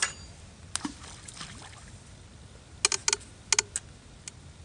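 Feeder rod cast: a brief swish as the rod whips forward and line pays out, followed by sharp clicks of the spinning reel and rod being handled, with two quick clusters of clicks about two and a half and three and a half seconds in.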